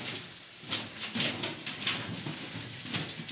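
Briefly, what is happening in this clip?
Footsteps and clothing rustle while walking, with handheld-camera handling noise: a run of irregular knocks and scraping crackle.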